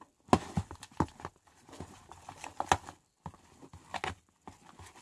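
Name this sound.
plastic tub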